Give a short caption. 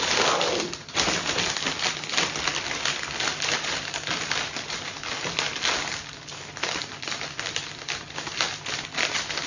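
Clear cellophane wrap crinkling and rustling as it is gathered and scrunched by hand around the top of a gift basket.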